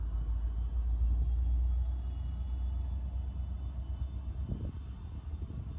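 Deep low rumble of an approaching Union Pacific diesel freight locomotive, loudest about one and a half seconds in.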